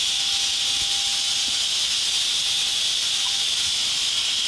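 Steam hissing steadily out of the pressure-release valve of an Instant Pot Duo Crisp electric pressure cooker while its release button is held down, venting the pressure after cooking.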